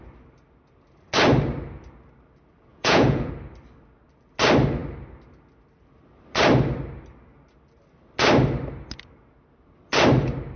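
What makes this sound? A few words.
rifle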